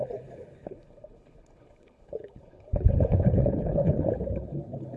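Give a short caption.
Scuba diver breathing through a regulator, heard underwater.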